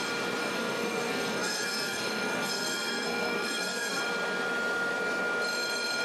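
Aircraft hangar foam fire suppression system discharging: a steady rushing spray noise with a continuous high tone held over it.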